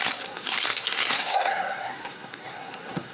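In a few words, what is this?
card pack wrapper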